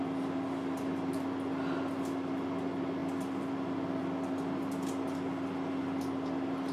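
Steady machine hum holding one low tone, with faint light ticks scattered through it.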